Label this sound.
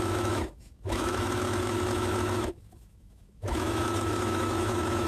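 serger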